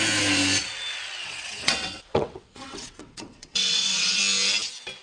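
Angle grinder with a cut-off wheel cutting perforated metal angle. A short cut opens, then the wheel's whine falls as it winds down and a few knocks follow. A second cut of about a second comes near the end.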